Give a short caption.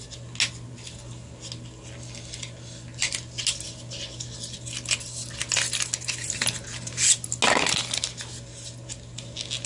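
Hands working at the packaging of a lipstick.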